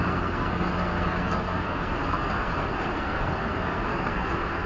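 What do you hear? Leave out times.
Steady in-cabin driving noise from a road vehicle at speed: low engine hum and tyre rumble on the road.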